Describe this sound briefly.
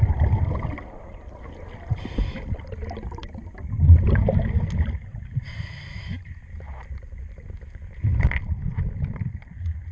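A diver breathing underwater through a regulator: a hiss on each inhalation.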